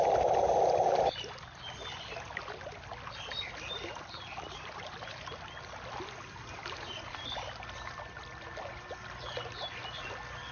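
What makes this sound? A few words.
flowing water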